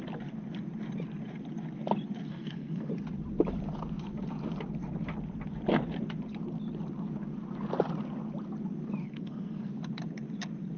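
Steady low hum of a fishing boat on open water, with a few short sharp knocks about two, four, six and eight seconds in.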